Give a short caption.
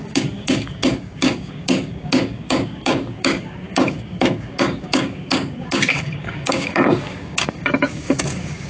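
Thin shale slabs clacking and snapping as they are handled and broken by hand.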